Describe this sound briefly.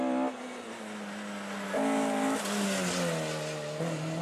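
Rally car engines revving hard at full throttle as cars race past one after another, the pitch climbing and dropping again and again through gear changes and lifts.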